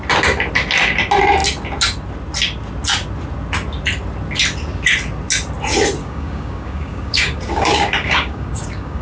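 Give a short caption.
Close-up eating sounds of shwe yin aye, a Burmese coconut-milk dessert with green jelly strands and soaked bread: wet slurps as strands are sucked in, with many sharp wet smacks and clicks of chewing between them.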